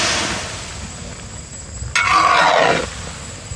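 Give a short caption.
Metal spatula scraping and clanking against a wok as it stirs a simmering pork curry. There are several separate strokes.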